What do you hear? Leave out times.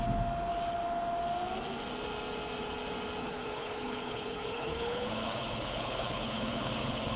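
Permanent-magnet DC motor on a PWM speed controller whining as its speed is set by hand.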